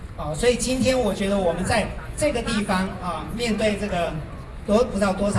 Chiang Kai-shek Memorial Hall, Taipei - Speech
Taiwan's well-known theater director, Speech against nuclear power, Zoom H4n + Soundman OKM II